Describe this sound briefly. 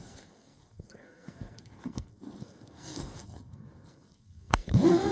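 Soft rustling of nylon tent fabric and boots being handled.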